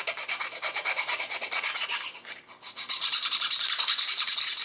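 A large hand file rasping rapidly back and forth across a cut airsoft gun part to flatten the edge. It eases off briefly about halfway, then resumes louder.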